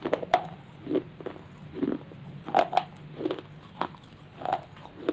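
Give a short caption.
Close-miked eating: a person biting and chewing right at the microphone.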